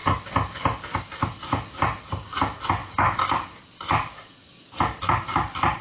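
Kitchen knife chopping vegetables on a wooden cutting board: quick, even strokes about three or four a second, pausing briefly about two-thirds of the way through, then resuming.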